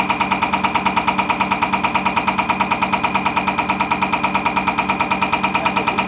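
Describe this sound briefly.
Hartridge cam box test bench running a Cummins ISX diesel injector at 550 rpm during its automated purge test. It makes a rapid, even mechanical clatter over a steady hum.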